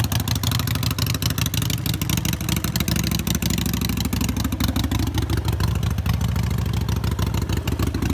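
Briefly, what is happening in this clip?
2015 Harley-Davidson Sportster Iron 883's air-cooled V-twin running through a Vance & Hines exhaust.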